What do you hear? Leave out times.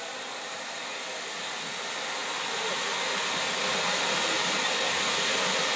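Narrow-gauge steam locomotive hissing steadily as it blows off steam.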